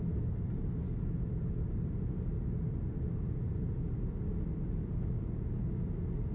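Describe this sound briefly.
Steady low rumble inside the cabin of a Boeing 787-9 airliner, with no rise or fall in level.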